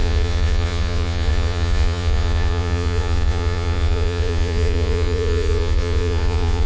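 Diesel-electric locomotive's MTU 16V4000 V16 diesel engine idling: a steady low rumble with a steady hum held on one pitch over it.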